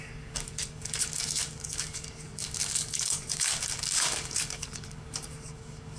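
Foil wrapper of a trading-card pack crinkling and being torn open, a quiet run of short rustles and rips that is busiest in the middle.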